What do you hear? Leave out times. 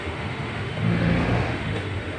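City street traffic noise.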